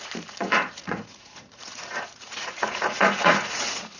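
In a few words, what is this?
plastic wrapping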